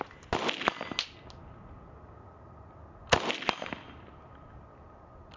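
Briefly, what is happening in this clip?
Ruger Mini-14 semi-automatic rifle in .223 firing repeatedly, single shots mixed with quick strings of several rounds, and a steel plate target ringing with a clang from the hits.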